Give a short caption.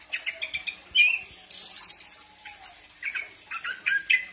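Chestnut-capped thrush singing: a near-continuous run of rapid, varied chirps, whistled glides and warbled phrases, high-pitched. A faint steady hum lies underneath.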